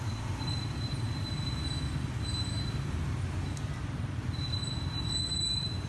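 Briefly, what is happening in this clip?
Steady low background rumble with a faint high-pitched whine that comes and goes.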